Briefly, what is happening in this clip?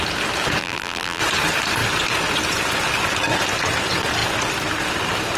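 Hot oil sizzling and crackling steadily as pieces of cornflour-coated chicken thigh are dropped in and deep-fried for karaage.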